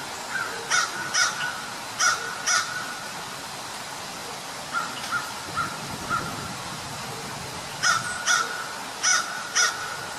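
A bird calling: three runs of about four short calls each, the middle run fainter.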